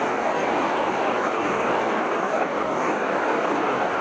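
Steady rushing of fast river water, loud and even, swelling up suddenly at the start.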